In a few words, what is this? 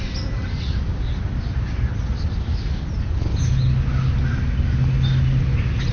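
birds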